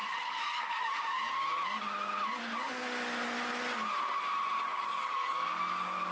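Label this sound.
car engine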